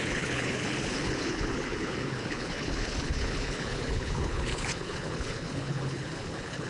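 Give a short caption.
Steady rush of whitewater in a rain-swollen creek below a waterfall, with a few brief knocks.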